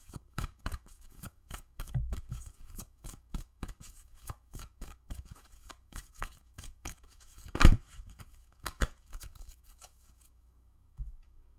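A deck of oracle cards being shuffled by hand: a quick, irregular run of card flicks and riffles, with one much louder snap about seven and a half seconds in.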